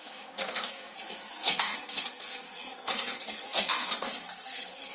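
Die-cast Hot Wheels toy cars clattering along a plastic track set: bursts of sharp clicks and rattles, loudest about two seconds in and again near four seconds.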